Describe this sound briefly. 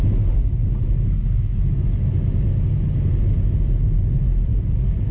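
Inside a moving Volkswagen Polo: heavy, low wind buffeting and road rumble coming through the open side window by the mirror, which the driver calls a lot of noise.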